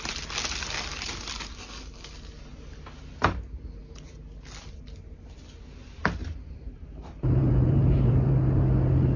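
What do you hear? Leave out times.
A clear plastic bag crinkling and rustling as hotel slippers are pulled out of it, with two sharp clicks later.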